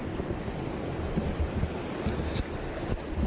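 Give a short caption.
Small mountain brook rushing and splashing over boulders in a steady rush, with wind buffeting the microphone and adding a low rumble.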